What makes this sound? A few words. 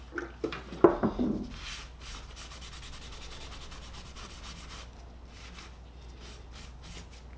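rag rubbing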